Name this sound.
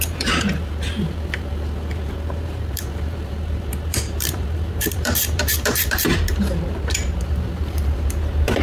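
engine parts handling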